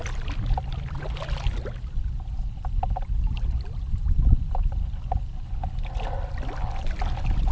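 Kayak paddle strokes: a double-bladed paddle dipping and pulling through the water on alternate sides, with scattered drips and light splashes over a steady low rumble.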